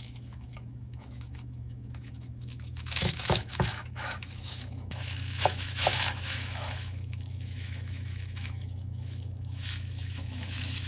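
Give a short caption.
Chef's knife cutting water dropwort, garlic chives and napa cabbage on a wooden cutting board: irregular crisp cuts and knocks of the blade on the board, with some scraping. A steady low hum runs underneath.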